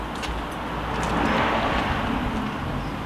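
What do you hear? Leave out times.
A vehicle passing by outdoors.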